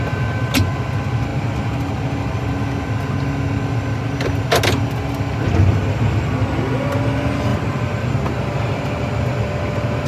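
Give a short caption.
Steady diesel engine hum of a Case Magnum 220 tractor heard from inside its cab while plowing snow.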